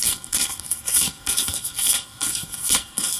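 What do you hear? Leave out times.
A deck of oracle cards being shuffled overhand by hand.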